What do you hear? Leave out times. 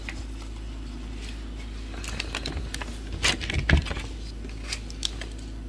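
Scattered small clicks and taps of tiny painted figures being handled, set down and picked up on a tabletop.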